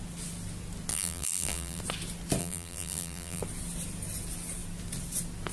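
Plastic highlighter cap snapped on with a sharp click about a second in, among a few lighter ticks and taps, followed by soft handling of the cross-stitch fabric on the table.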